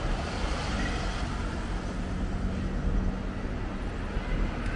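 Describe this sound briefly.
Street traffic.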